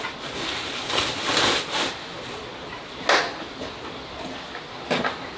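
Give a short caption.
Rustling of a woven plastic feed sack and scattered knocks from handling a motorbike loaded with chicken crates.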